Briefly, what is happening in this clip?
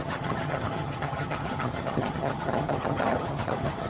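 Gorilla tape being pulled off its roll.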